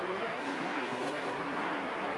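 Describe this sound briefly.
Loud, steady roar of street traffic, with a faint engine hum running under it.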